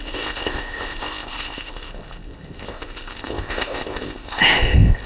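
Water trickling and sloshing at the kayak's side as a large pike is brought in. A heavy, low thump comes near the end.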